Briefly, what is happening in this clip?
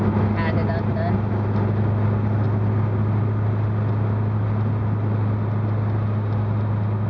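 1964 Dodge 440 cruising at a steady speed, heard from inside the cabin: a steady low engine drone that holds one pitch, over tyre and wind noise.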